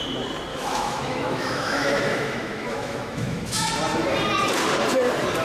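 Indistinct voices echoing in a squash court, with a sharp squash-ball thud about five seconds in.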